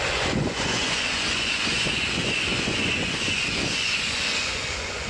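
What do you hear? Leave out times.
PKP Intercity ED250 Pendolino electric high-speed train passing at speed.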